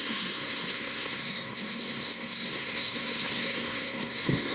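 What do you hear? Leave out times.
Two faint clicks.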